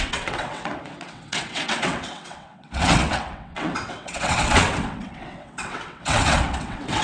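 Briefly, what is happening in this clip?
Metal chain of a hand-operated chain hoist rattling and clanking as it is pulled and shifted, with a quick run of sharp clinks and two longer noisy rushes of chain.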